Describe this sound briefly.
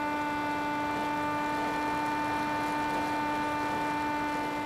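Electric motor and propeller of a Theory Type W RC flying wing heard from its onboard camera: a steady whine with air rushing past.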